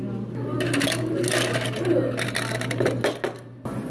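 Ice and utensils clicking and knocking against a plastic drink cup in quick, irregular strikes, loudest about three seconds in, over a low steady hum. It cuts off suddenly just before the end.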